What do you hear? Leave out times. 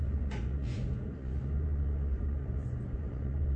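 A steady low hum of room equipment.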